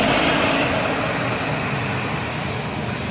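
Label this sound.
bus engine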